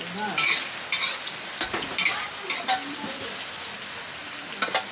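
Food stir-frying in hot oil: a steady sizzle, with a spatula scraping and clacking against the pan in irregular strokes, most of them in the first three seconds and two more near the end.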